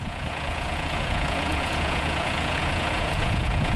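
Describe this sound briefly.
Portable fire pump engine running.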